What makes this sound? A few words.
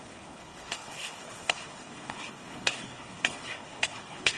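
street noise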